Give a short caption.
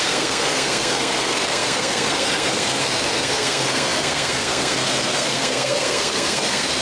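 Steady, even rushing noise like running or falling water, unchanging throughout.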